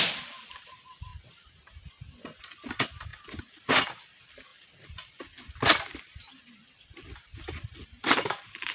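Dry palm fronds and leaf litter crunching and rustling in short, sharp, scattered bursts while an oil palm harvester moves about and raises an egrek harvesting pole into the crown, with a faint steady high tone underneath.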